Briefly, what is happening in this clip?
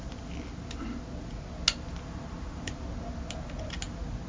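Hex driver turning and seating the small screws of an RC crawler's differential.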